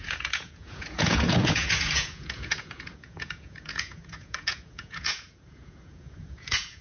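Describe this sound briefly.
Die-cast metal toy cars being handled: scattered sharp clicks and taps as doors and parts open and snap shut, with small metal-and-plastic rattles and a few longer scraping sounds.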